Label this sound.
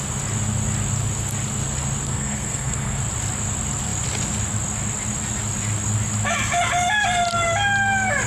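rooster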